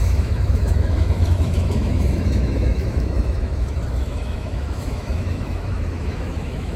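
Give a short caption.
Freight cars of a long manifest train rolling slowly past on the rails.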